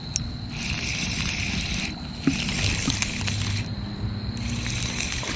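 Insects calling: a steady thin high note with hissy high-pitched pulses about a second long that start and stop, over a low rumble, with a few faint clicks.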